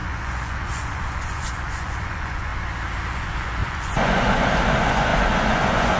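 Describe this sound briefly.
Blizzard wind buffeting the microphone: a low, steady rumble with scattered faint ticks.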